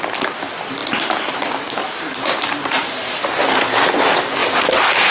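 Hands handling a Kangoo rebound shoe: scattered light clicks and taps from its plastic buckles and shell, then louder rubbing and rustling near the end.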